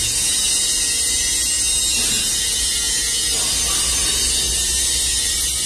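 Honey powder spray dryer running: a loud, steady high-pitched machine hiss with a low hum underneath, unchanging throughout.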